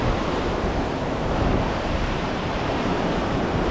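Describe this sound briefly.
Fast mountain river rushing through rapids and around boulders: a steady, loud whoosh of white water.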